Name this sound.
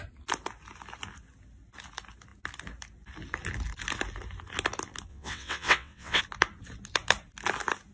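clay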